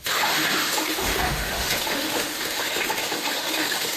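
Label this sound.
water tap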